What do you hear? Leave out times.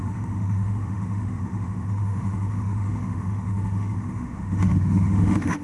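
ATV engine running with a steady low drone.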